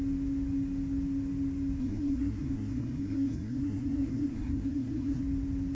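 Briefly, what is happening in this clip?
Cabin sound of a Boeing 777-200 taxiing: a steady hum from its Pratt & Whitney PW4077 engines at taxi power over a low, uneven rumble, with a few faint ticks.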